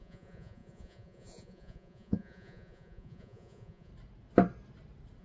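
Glassware knocking down onto a wooden tabletop twice, about two seconds apart, the second knock louder. Soft handling sounds come in between.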